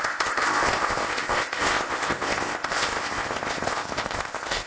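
A string of firecrackers going off, a dense run of rapid cracks and pops without a break.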